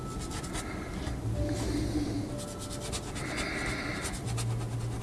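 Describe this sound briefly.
Felt-tip marker rubbing back and forth on paper, colouring in a large area.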